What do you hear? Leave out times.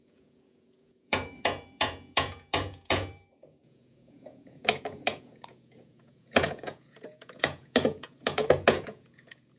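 Quick light taps of a folding knife striking plastic push-pins to drive them through the cover of a 1970s battery charger, so the pins' wall-plug sleeves collapse and release the case. The taps come in several rapid runs, some ringing briefly.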